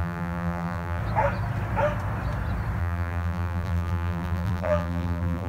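Three short animal calls, two close together and a third about three seconds later, over a steady low rumble.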